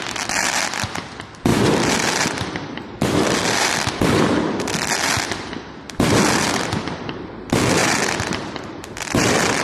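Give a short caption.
Fireworks display: a rapid, continuous run of shell launches and bursts, bang after bang.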